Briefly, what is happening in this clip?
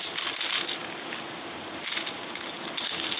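A stack of drilled copper pennies threaded on a fishing rig clinking against each other as the rig is shaken, working as a fish-attracting rattle. A few short bursts of clinks come first.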